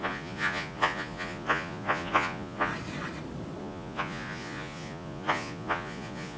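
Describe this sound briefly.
Chalk writing on a blackboard.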